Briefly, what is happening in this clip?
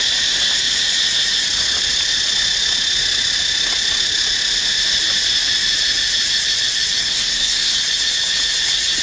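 Steady, high-pitched insect drone in dry forest, unbroken and even in level.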